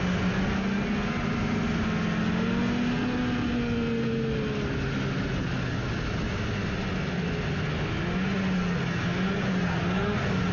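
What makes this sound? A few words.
snowmobile engine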